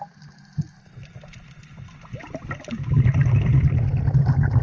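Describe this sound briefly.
A scuba diver's regulator breathing cycle, heard underwater.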